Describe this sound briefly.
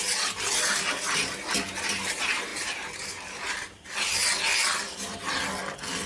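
Wooden spoon scraping and stirring a thick butter and brown sugar mixture around a cast iron skillet, a caramel base still grainy with sugar.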